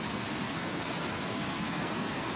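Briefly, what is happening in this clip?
Loud, steady rush of fast-flowing mountain water close by, an unbroken hiss with no pauses.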